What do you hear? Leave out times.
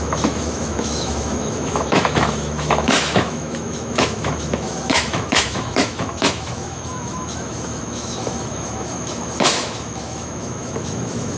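Sharp wooden knocks and clatter from pallet boards being handled.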